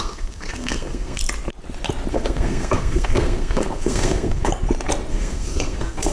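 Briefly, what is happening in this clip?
Close-miked chewing of a mouthful of roast chicken: irregular wet clicks and smacks of the mouth.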